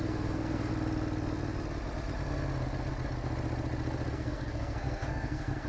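Ducati Monster 821's L-twin engine running steadily at low revs as the bike rolls slowly over a rough, stony track, with a few light knocks about four and a half seconds in.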